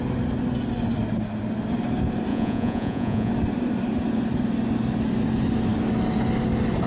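Wheel loader with a V-snowplow pushing through deep snow, its diesel engine running steadily under load with a constant low hum.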